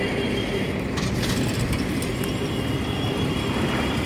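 Steady road traffic noise from motorcycles and scooters running along a street, a continuous low rumble with a few short clicks about a second in.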